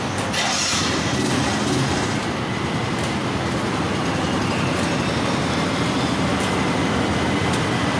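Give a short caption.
Steady background noise.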